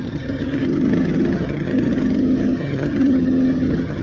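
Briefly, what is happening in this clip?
Dirt bike engine ridden hard over an enduro trail.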